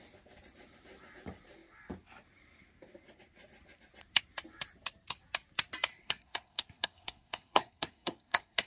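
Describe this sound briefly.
Paratha dough slapped back and forth between the palms to flatten it by hand.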